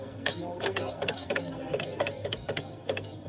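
Canon MF8280Cw printer's control panel beeping on each key press: about nine short, high beeps in quick succession over three seconds, each with a light tap, as characters of a Wi-Fi password are entered.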